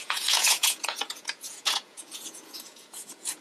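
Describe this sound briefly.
Crinkling and crackling of a sewing machine needle packet's clear plastic sleeve as it is slid from its cardboard case and peeled open by hand, in quick irregular crackles that come and go.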